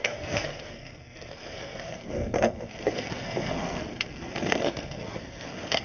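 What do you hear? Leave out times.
Black plastic trash bags rustling and crinkling as hands dig through a dumpster, with scattered knocks and clunks of objects being shifted.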